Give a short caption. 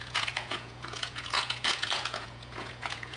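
Thin protective plastic film being peeled off a shower drain screen.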